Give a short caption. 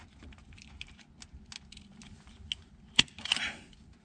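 Small metal connector pins and a plastic wiring connector being handled by hand.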